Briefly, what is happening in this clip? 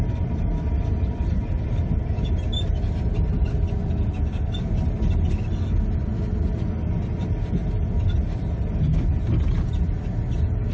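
Steady engine and road rumble inside a moving tour bus.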